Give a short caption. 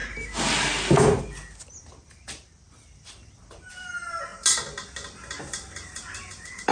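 A wooden drawer slides and knocks shut.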